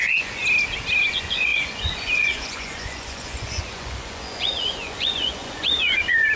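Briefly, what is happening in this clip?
Songbirds chirping and singing in several bursts.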